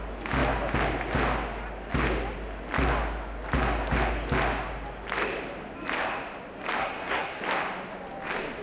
11 setembre 2021 drama in inde independencia visca la terra lliure els segadors
segadors, inde, visca, terra, els, 11, lliure, setembre, independencia, la, 2021